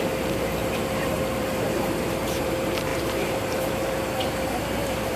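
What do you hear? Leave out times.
Automatic tunnel car wash machinery running: a steady hum with one constant mid-pitched tone over an even wash of spraying water and motor noise. Heard through the viewing-window glass.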